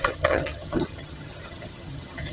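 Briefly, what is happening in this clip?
Soft plastic clicks and knocks of a helmet with an earmuff headset being handled and pulled onto the head, in two short clusters.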